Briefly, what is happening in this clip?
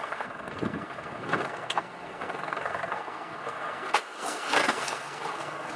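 Boat engine idling steadily.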